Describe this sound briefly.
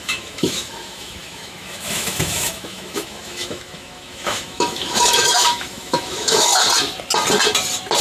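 A metal spoon scraping and clinking against a large metal wok and metal bowls as milky vermicelli pudding (semai) is spooned out.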